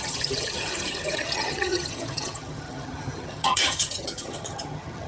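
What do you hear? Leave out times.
Water poured into a pot of braised pork offal, running and splashing into the sauce.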